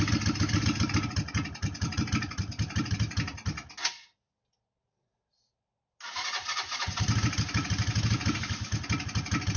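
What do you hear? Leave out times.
Suzuki GN125's single-cylinder four-stroke engine being cranked over on the starter in four long attempts, turning over with a rapid even chugging that stops and restarts, without catching and running: the carburettor problem is still not cured.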